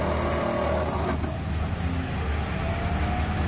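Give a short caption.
Excavator-mounted vibratory pile hammer running steadily as it drives a steel sheet pile, a loud constant drone with a low hum, mixed with the excavator's engine running under load.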